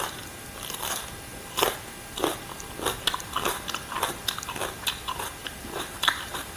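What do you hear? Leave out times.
Crunchy chewing and biting of spicy green papaya salad and raw vegetables: many sharp, irregular crunches.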